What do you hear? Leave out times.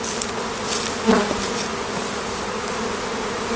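Honey bees from an opened hive buzzing in a steady, even hum.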